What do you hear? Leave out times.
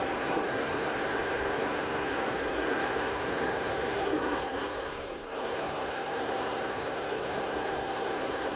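Metal-cutting chop saw cutting through a DOM steel tube.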